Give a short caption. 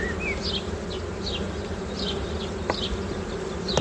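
Honeybees of an open Buckfast colony buzzing in a steady hum.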